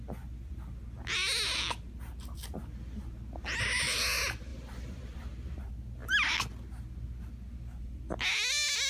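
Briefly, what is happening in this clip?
White tiger cub trying to roar, letting out about eight short, high-pitched squalling calls with pauses between them.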